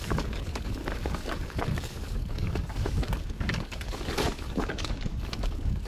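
Commencal Meta TR 29 mountain bike ridden down a rough trail: a constant, irregular clatter of knocks and rattles from the tyres, chain and suspension over the ground, with wind rumbling on the action-camera microphone.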